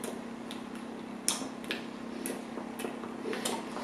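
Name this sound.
chewing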